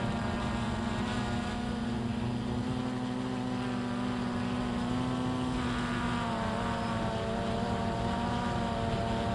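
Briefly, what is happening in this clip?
Drone's propeller motors running in flight.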